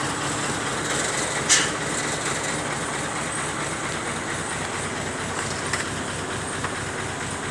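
Heavy construction machine's engine running steadily, with a single sharp knock about one and a half seconds in and a couple of faint ticks later.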